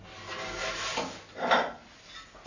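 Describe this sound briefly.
Wood knocking and clattering on a wooden workbench as hand tools and boards are handled and set down. The sound comes in irregular bursts.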